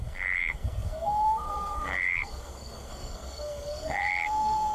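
Three loud croaking animal calls about two seconds apart, over a faint high chirping that repeats steadily.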